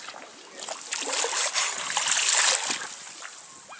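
Water splashing and rushing in a pool, swelling to a loud hiss for about two seconds from about a second in.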